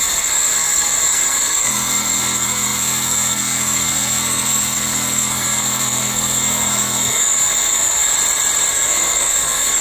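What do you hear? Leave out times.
Laser engraver with a stepper-driven rotary turntable running a job: a steady high hiss and whine throughout.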